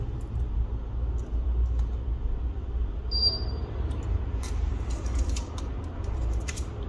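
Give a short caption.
Scattered small clicks and taps of hand tools working on a smartphone's parts during disassembly, a few with a brief high metallic ring, over a steady low hum.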